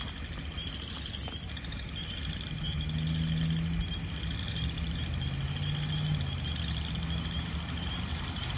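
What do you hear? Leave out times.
Steady chorus of night insects chirring in a pulsing rhythm, over the low hum of a vehicle engine idling.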